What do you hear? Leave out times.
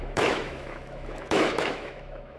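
Weco 'Shock Attack' 35-shot consumer firework battery (25 mm calibre) firing: about seven sharp bangs at uneven intervals, each trailing off in an echo.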